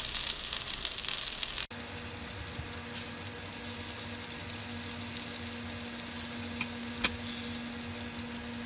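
Flatbread sandwich sizzling in melted butter in a frying pan, a steady soft hiss. After a brief cut about two seconds in, a low steady hum runs under the sizzle, with a small click near the end.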